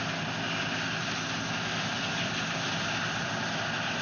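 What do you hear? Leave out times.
John Deere 9650 STS combine harvesting corn, with a tractor and grain cart running alongside: a steady drone of diesel engines and threshing machinery.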